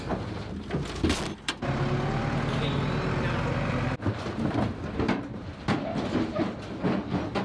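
Irregular knocks and clatter, then a tractor engine running steadily for about two seconds, cut off abruptly, then a calf moving about in a metal livestock trailer, with repeated knocks and bumps.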